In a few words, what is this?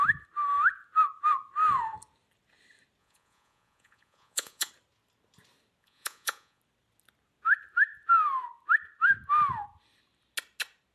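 parakeet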